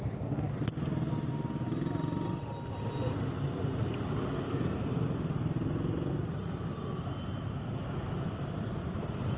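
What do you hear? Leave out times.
A motorcycle engine running in slow, stop-and-go traffic, under the steady hiss of rain and wet road with other vehicles around.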